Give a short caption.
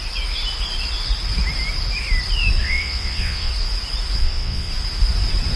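Rural field ambience: a steady, high, unbroken chorus of crickets.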